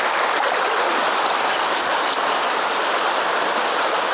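Shallow river riffle running over rocks: a steady rush of flowing water.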